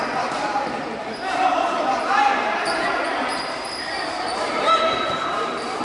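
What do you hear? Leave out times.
Indoor futsal play in a large, echoing gymnasium: the ball being kicked and bouncing on the hard court, with players and spectators shouting throughout.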